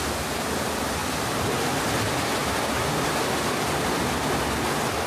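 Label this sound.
ocean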